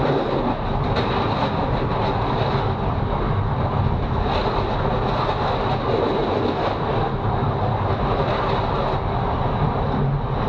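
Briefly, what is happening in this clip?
Diesel railcar running along the line.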